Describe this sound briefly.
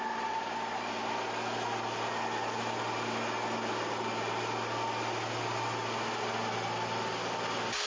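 Steady industrial machinery noise with a low hum.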